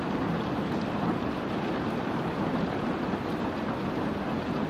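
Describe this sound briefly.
Steady heavy rain, an even, unbroken rushing hiss.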